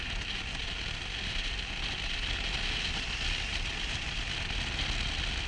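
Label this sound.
motorcycle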